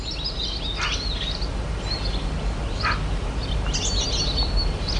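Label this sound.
bird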